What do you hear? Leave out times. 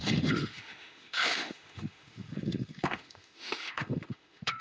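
Steel shovel digging into dry, stony soil: several irregular scraping and thudding strokes as the blade bites into dirt and rock.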